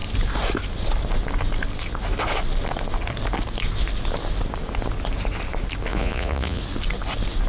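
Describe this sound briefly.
Close-miked eating of a soft whipped-cream cake: wet chewing and lip smacks in an irregular run of sharp clicks, with a metal spoon now and then against the paper tray.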